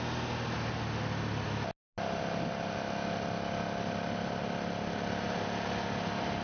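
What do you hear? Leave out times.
Ducati S2R 1000's air-cooled L-twin through Termignoni carbon-fibre slip-on exhausts, running steadily at road speed under wind rush, heard from a camera on the moving bike.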